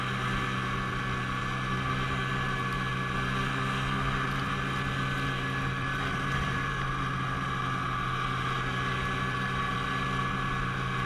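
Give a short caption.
Snowmobile running at a steady cruising speed along a packed-snow track: a constant engine drone over the rushing noise of the ride.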